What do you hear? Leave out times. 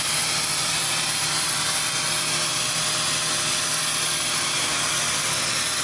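Stolbek Cosmo robot sander's orbital sanding head running and sanding a thin coat of gray primer on a cabinet door: a steady whirring hiss that holds even throughout.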